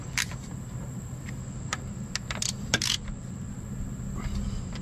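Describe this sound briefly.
Half-inch ratchet and socket on transmission bellhousing bolts: scattered metallic clicks and clinks, some in short quick runs, as bolts are snugged down by hand. A steady low hum runs underneath.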